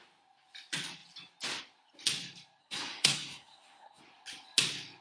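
A string of irregular knocks and bangs, roughly one a second: basketballs hitting the backboard and rim of an indoor arcade-style basketball hoop game and dropping onto its return ramp.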